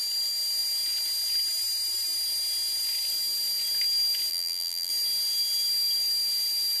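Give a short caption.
CNC-driven trim router spinning at high speed and cutting into plywood, with a vacuum hose nozzle sucking up the dust beside the bit: a steady high whine over airy hiss.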